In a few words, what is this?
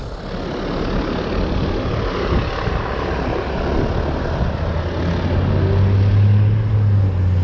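light aircraft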